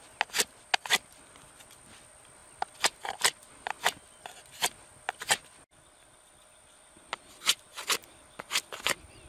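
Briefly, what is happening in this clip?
Large fixed-blade knife shaving mesquite wood while carving a spatula: a run of quick, sharp scraping cuts in three bursts, with short pauses between.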